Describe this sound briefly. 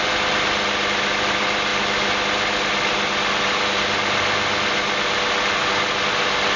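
2010 Toyota Camry's 3.5-litre V6 (2GR-FE) idling steadily, heard from above the engine under the open hood, still cold, within about a minute of a cold start.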